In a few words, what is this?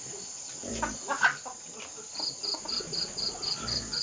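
rooster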